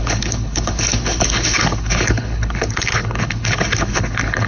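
A cardboard toy box being handled and closed by hand: faint scattered taps, scrapes and rustles of card, with one sharper tap about three seconds in.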